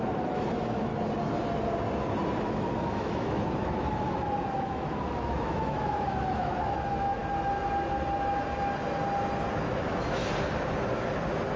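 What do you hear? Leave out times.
Lisbon Metro electric train running through an underground station over a steady rumble of wheels on rail. The motor whine falls in pitch as the train brakes into the platform and holds a steady tone near the stop. The whine later climbs in pitch again as a train pulls away.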